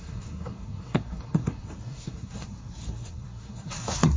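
Sharp clicks and knocks of plastic push rivets being pressed into the underside of a car's bumper fascia: a few spaced out, the loudest near the end, over a low steady rumble.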